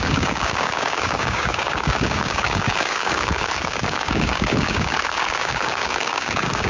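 Wind and rain in a steady rush, with uneven low buffeting from the wind on the microphone; it cuts off suddenly near the end.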